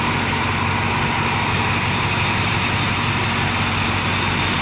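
Diesel engine of a Thai State Railway train running with a steady low hum, over an even rumble.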